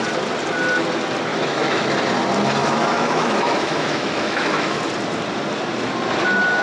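Toyota forklift engine running as it drives off with a load, its backup alarm giving short steady beeps at the start and about half a second in, and one longer beep near the end.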